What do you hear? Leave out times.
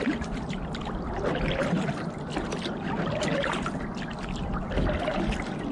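Canoe paddle strokes in calm lake water.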